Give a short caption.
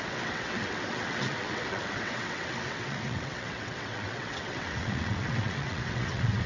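Heavy rain falling steadily, an even hiss of drops on ground and leaves. A few short low rumbles stand out.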